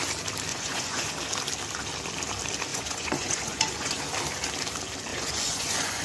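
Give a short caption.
Chicken pieces simmering in a gravy in a pot while a wooden spoon stirs them: a steady bubbling hiss.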